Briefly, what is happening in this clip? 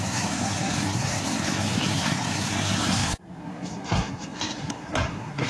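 A pan of vegetables and broth simmering on the stove, a steady sizzling hiss.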